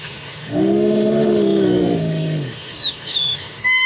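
Spotted hyena giving one low, drawn-out moaning call of about two seconds, steady in pitch and dropping off at the end. Faint high chirps follow, and a louder high-pitched call that falls in pitch begins right at the end.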